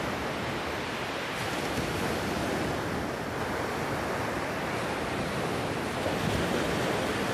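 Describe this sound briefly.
Sea surf breaking on a sandy beach, a steady rushing that swells and eases.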